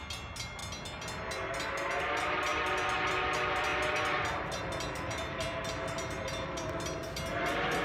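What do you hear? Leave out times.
Steam locomotive chime whistle blowing a chord of several tones: a long blast, a longer one, two brief toots.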